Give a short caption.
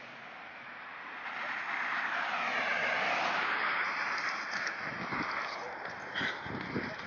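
Road traffic passing on a city street.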